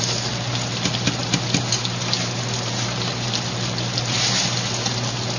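A breaded fish fillet frying in oil in a skillet: a steady sizzle with scattered pops and crackles, briefly hissing louder about four seconds in. A steady low hum runs beneath.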